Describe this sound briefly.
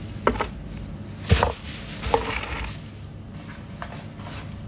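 Metal tongs and a serving spoon clicking and clinking against bowls and a wooden board as sandwich fillings are picked up and laid on, with rustling and crackling as crusty bread is handled and pressed together.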